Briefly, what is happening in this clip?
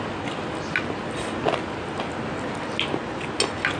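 A person eating rice and chicken by hand close to a clip-on microphone: chewing and mouth clicks, with fingers mixing rice on a plate.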